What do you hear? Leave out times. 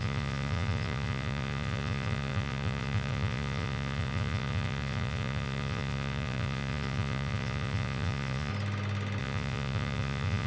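Cine film projector running with a steady, unchanging hum.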